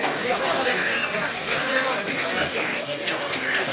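Several men talking over one another in a crowded room: overlapping chatter.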